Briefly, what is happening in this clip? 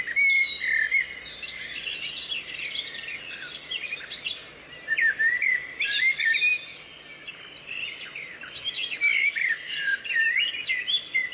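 Songbirds singing and chirping, many quick high notes and trills overlapping, rising and falling in strength with short lulls.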